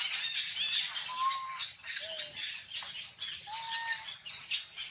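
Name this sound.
animal calls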